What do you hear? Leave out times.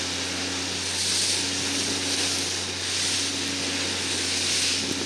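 Motorboat engine running steadily under rushing, hissing water and spray from the hull moving at speed.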